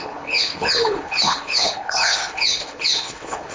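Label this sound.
animal chirp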